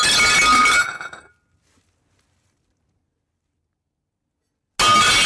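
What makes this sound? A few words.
plate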